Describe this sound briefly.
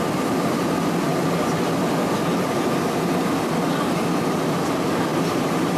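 Steady cabin noise of an Airbus A320-216 in cruise, heard inside the cabin: the hum of its CFM56 engines and the rush of air over the fuselage, with a faint steady whine running through it.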